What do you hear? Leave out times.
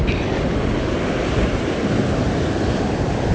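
Small waves breaking and washing up on a sandy beach, mixed with wind buffeting the microphone as a steady low rumble.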